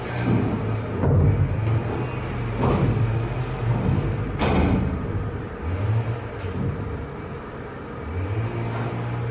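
Metallic knocks and scrapes of sawtooth steel ceiling profiles being worked into place overhead: three louder clanks with a short ringing tail, the loudest about four and a half seconds in. A steady low hum runs underneath.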